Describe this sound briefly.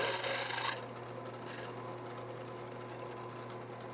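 Drill press motor running steadily while the bit cuts into aluminium channel in four spells of loud drilling with a high squeal.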